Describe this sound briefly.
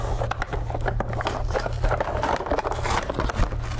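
Cardboard toy box being pulled and torn open by hand: a continuous run of scraping, crackling and rustling of cardboard and packaging, over a steady low hum.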